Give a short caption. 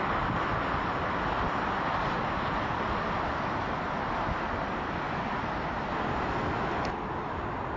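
Airbus A350-1000's Rolls-Royce Trent XWB turbofans on final approach, passing low overhead.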